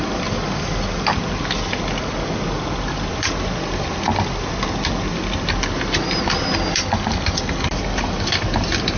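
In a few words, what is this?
drill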